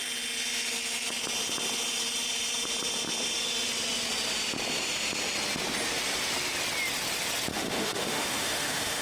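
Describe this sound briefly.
Thunder Tiger Raptor E720 electric RC helicopter hovering low and setting down, its motor and rotor giving a steady whine.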